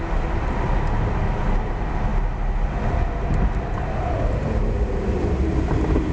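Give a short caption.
Car driving on a village road: steady engine and tyre noise.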